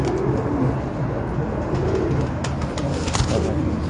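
Domestic pigeons cooing continuously, with a few brief clicks.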